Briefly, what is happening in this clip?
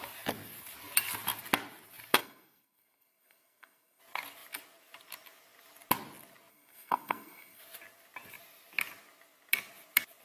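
Handling and taking apart a pneumatic nailer: scattered clicks, taps and knocks of metal and plastic parts, with rubbing and scraping as the cap screws are turned out with an Allen key and the top cap is worked loose. A faint steady hum sits underneath.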